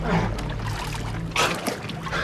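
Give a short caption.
Film soundtrack: a sustained low score under effects of a fishing catch on a boat.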